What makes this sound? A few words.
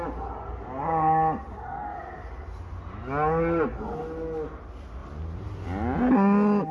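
cow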